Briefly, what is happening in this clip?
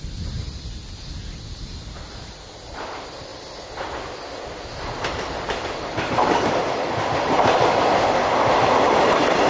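KiRo 59 'Honobono SUN-IN' diesel joyful train coming out of a tunnel and passing close by. A low engine rumble grows into loud running noise.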